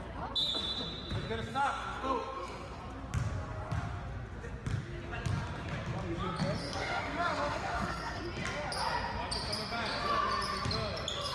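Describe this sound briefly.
Youth basketball game in a gym: the ball bouncing on the hardwood floor, sneakers squeaking, and players and spectators calling out in the echoing hall.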